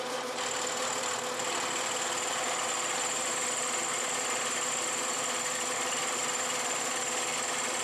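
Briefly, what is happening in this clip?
Milling machine running.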